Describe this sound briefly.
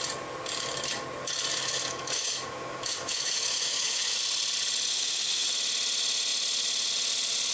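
Bowl gouge cutting a spinning monkeypod bowl blank on a wood lathe, a hiss that comes and goes as the tool is worked across the wood, over the steady hum of the lathe.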